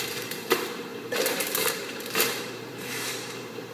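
Rustling and scattered clicks close to the microphone, with a sharp click about three quarters of a second in and further rustles about a second and a half and two and a half seconds in.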